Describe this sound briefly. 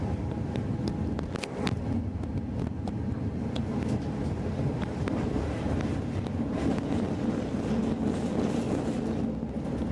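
Helsinki tram running along its rails: a steady wheel-on-rail rumble with motor tones.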